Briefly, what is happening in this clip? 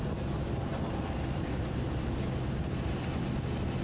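Cessna 172's four-cylinder Lycoming engine and propeller droning steadily inside the cabin on final approach, with a constant rush of airflow and rain over the airframe.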